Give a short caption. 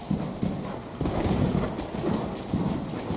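Horse cantering on the sand footing of an indoor arena: a run of dull hoofbeats.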